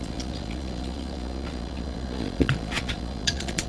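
Small plastic reagent vials being handled: a scatter of faint, light clicks and taps in the second half as the capped tubes are shaken and one is set into the foam rack, over a steady low hum.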